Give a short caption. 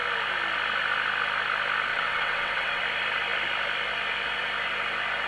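DNT M40 FM CB radio's loudspeaker giving a steady receiver hiss, turned up loud.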